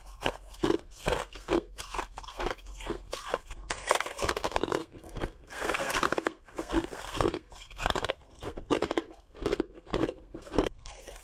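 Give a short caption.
Close-miked chewing of shaved ice: dense, sharp crunches follow one another quickly throughout.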